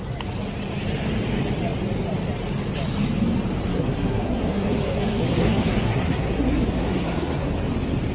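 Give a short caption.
Road traffic on a busy city street: cars and pickup-truck taxis passing one after another at low speed, engines running under a steady hum, with several louder passes.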